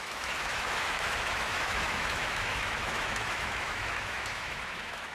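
Audience applauding in a concert hall, swelling in the first second, holding steady, then dying away over the last second or two.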